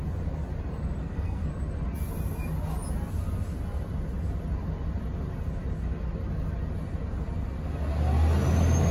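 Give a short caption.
Mercedes-Benz O405NH bus engine and drivetrain heard from inside the cabin, with a steady low rumble while under way.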